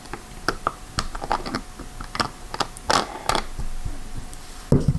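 Hands handling a notebook and small desk items: a scatter of light clicks and taps, then one sharp low thump about five seconds in.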